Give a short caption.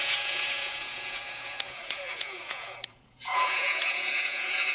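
Tamiya Mammoth Dump Truck RC model's electric motor and gear drivetrain running with the model on its back and its wheels in the air, in three stretches. Each has a whine that rises to a steady pitch, holds, and falls as the drive slows, over a loud whirring gear noise. Faint clicks come before and after.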